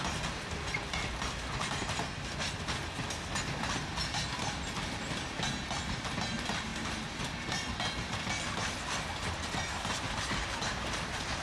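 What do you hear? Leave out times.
Freight train of grain hopper cars and boxcars rolling past close by: a steady low rumble of steel wheels on the rails with a constant clatter of clicks and knocks, the clickety-clack of wagon wheels.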